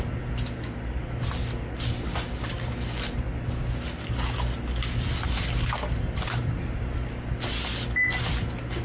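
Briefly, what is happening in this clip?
Paper and card stock being handled: scattered short rustles and light taps.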